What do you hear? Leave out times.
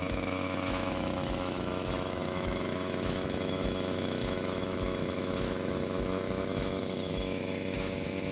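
Small two-stroke petrol engine running steadily at high speed, driving an air-conditioner fan motor used as a generator under the load of an electric water pump; its pitch sags and recovers slightly a few times.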